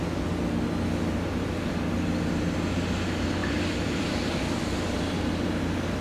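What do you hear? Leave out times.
Steady low drone of ship engines running, with a higher hum that fades in and out over it.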